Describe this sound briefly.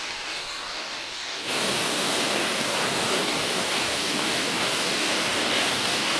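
Steady rush of water.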